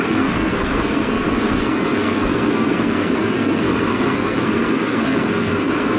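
Steady room noise: a continuous hiss with no distinct events.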